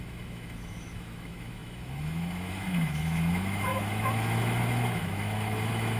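Lifted Jeep Cherokee's engine under load as it climbs a rock ledge. It is quiet at first, rises in pitch and level about one and a half seconds in, dips briefly, then holds a steady higher pitch.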